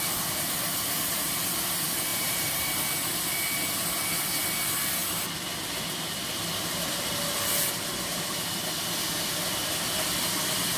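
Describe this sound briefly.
Belt-driven sawmill rip saw running and ripping rain tree slabs, a loud, steady high hiss and whine.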